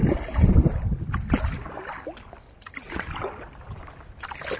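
Kayak paddle strokes, the blade dipping and splashing in the water about once every second and a half, with water lapping and dripping between strokes. A low rumble is loudest in the first second.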